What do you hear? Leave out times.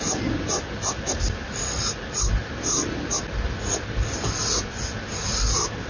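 Graphite pencil sketching on sketchbook paper.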